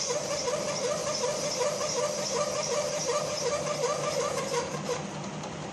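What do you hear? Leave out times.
Horizontal boring machine's boring head cutting the rear main seal bore of a cast-iron Ford 302 engine block, a steady machine noise with a wavering whine through it. The cut is not going well: the tool is extended too far.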